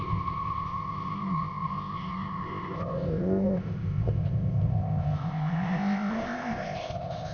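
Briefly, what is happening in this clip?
Performance cars pulling away hard. It opens with a quick string of exhaust pops.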